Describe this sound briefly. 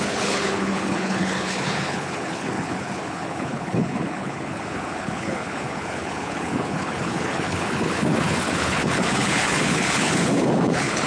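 Golf cart driving uphill: a steady motor hum and tyre noise, with a few short louder jolts.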